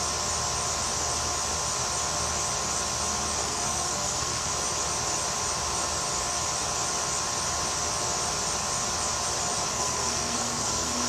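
Steady outdoor night ambience: insects trill continuously in a high, even band over a low, steady hum.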